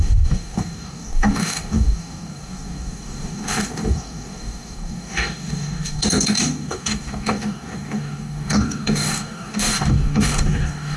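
Socket ratchet clicking in short bursts as bolts are tightened on a towbar bracket, with a longer run of clicks about five and a half to six and a half seconds in.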